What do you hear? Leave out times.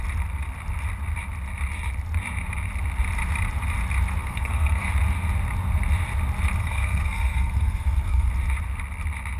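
The electric motor and propeller of a Carl Goldberg Electra RC sailplane run at a steady whine.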